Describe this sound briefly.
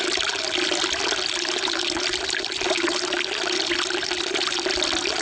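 A thin stream of water from a carved stone spout falling into a stone basin of standing water, splashing and trickling steadily.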